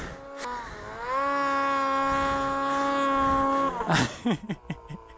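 A person's long drawn-out call. It rises in pitch at first, then holds one steady note for about two and a half seconds. A few shorter vocal sounds follow near the end.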